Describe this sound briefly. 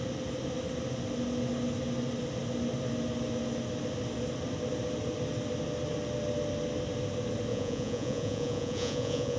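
Inside a moving Waratah Series 2 electric train.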